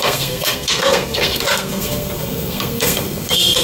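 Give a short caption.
Irregular metal clinks and clicks of a wrench working the bolts on a small gasoline water-pump engine, with tools and metal parts knocking together.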